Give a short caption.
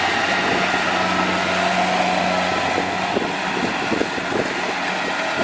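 Kubota DC-70 combine harvester running steadily under load as it cuts rice: engine noise with the clatter of the cutting and threshing gear.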